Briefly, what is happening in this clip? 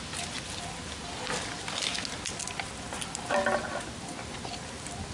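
Soft scattered clicks and rustles of macaques handling food on the ground.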